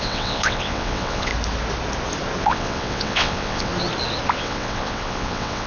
Osaka, Shitennoji Temple, Gokuraku-jodo Garden - droplets from a bamboo pipe
droplets hitting surface of water on a big plate, voices of children and teachers from a nearby building.
近畿 (Kinki Region), 日本 (Japan), March 2013